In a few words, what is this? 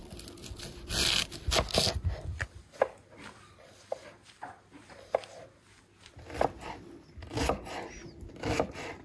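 knife chopping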